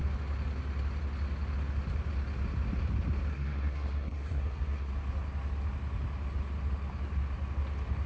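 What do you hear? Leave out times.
Motor yacht's engines running at low speed as it manoeuvres close by: a steady deep rumble.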